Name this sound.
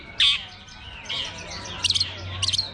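shrike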